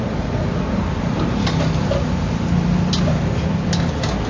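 Spring rolls deep-frying in hot oil in a wok: a steady sizzle, with a few light clicks.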